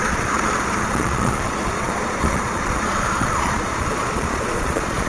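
Steady wind rushing over the microphone.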